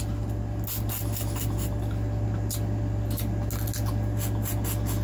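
Boiled crawfish shell being cracked and peeled apart by hand, a scatter of sharp crackles and clicks over a steady low hum.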